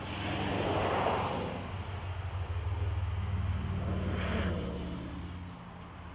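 Road traffic going past: tyre and engine noise with a low hum swells and fades twice, loudest about a second in, then dies down near the end.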